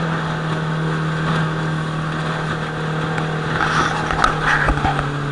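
Jet outboard motor driving an aluminium jet boat upriver through rapids, running at a steady pitch over the rush of water. A few sharp knocks sound near the end.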